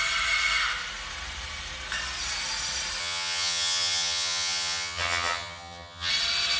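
Whine of the small electric motors of a radio-controlled toy excavator as it drives its boom and arm and levers its tracks off the floor with the bucket. The whine changes level about a half and one and a half seconds in, drops to a brief rattle of clicks about four and a half seconds in, then comes back louder near the end.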